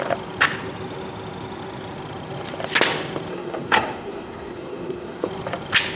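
Pages of a thick mail-order catalogue being flipped: four quick swishes of turning paper, a second or two apart, with a few softer rustles between.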